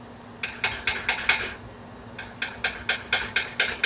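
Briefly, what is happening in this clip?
Utensil stirring gravy in a metal saucepan, clacking against the pan in quick rhythmic strokes: a short run of about five.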